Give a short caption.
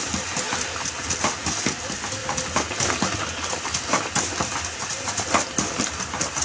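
Oil sizzling in a wok as a puffed roti deep-fries, a steady hiss dotted with irregular crackling pops.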